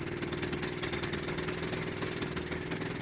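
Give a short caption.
Inboard engine of a small motorized outrigger fishing boat (bangka) running steadily while the boat is under way.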